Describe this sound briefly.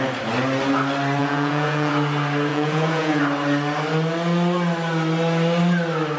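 Small two-stroke moped scooter engine revving hard, its pitch wavering up and down as the throttle is worked while the rear wheel spins on concrete in burnouts and slides.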